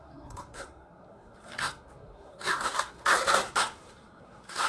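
Thin protective plastic film being peeled and crumpled off a sheet of picture-frame glazing. It crackles and crinkles in several sharp bursts, starting about two seconds in, with the busiest stretch a little after the middle.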